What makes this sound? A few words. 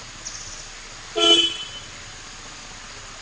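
car horn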